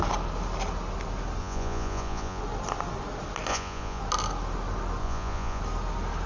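A handful of short, sharp plastic clicks and crackles as a plastic cup is handled and the lid is peeled off a small plastic sauce cup, over a low steady room hum.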